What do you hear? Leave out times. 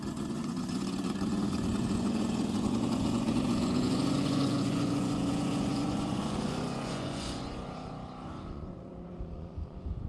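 Engine of a one-third-scale radio-controlled Mitsubishi A6M Zero model running while it taxis. The engine opens up with a rising pitch for the take-off run.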